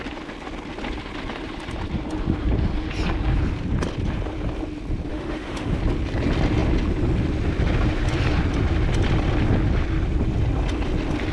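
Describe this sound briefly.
Mountain bike riding down a dirt trail: wind buffeting the chest-mounted GoPro over the rumble of the tyres, with scattered knocks and rattles from the bike over bumps.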